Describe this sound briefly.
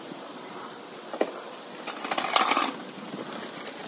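Junk being loaded onto a truck bed: a knock.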